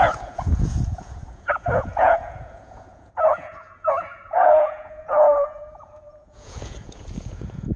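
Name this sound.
dog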